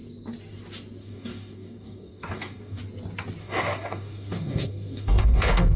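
A few light knocks and rubbing sounds in a small room over a low steady hum, then a louder thump about five seconds in.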